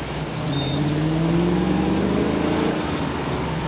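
Modified Ford Mustang GT 4.6 V8 with long-tube headers, catted H-pipe and Flowmaster tips, faint and still out of sight, accelerating: its exhaust note rises in pitch, drops off at a gear shift about three seconds in, then pulls again at a lower pitch.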